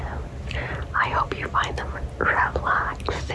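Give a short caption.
A woman whispering softly into a close microphone, in short breathy phrases with small clicks between them.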